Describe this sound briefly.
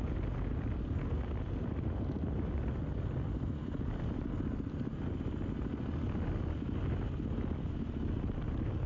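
Dirt bike engine running while riding over a gravel track.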